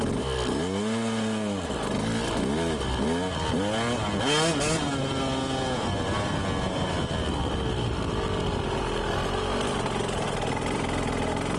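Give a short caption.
Dirt bike engine, heard from a camera mounted on the bike, revving up and dropping back again and again as the bike rides.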